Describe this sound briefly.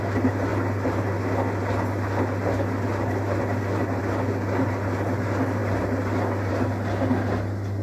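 Samsung WW80CGC04DAELE front-loading washing machine in the wash tumble of a bedding load: wet laundry and soapy water slosh in the turning drum over a steady low hum.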